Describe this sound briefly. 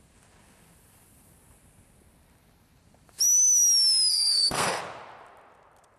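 Two Black Scorpion Super Whistling firecrackers, each lit in turn.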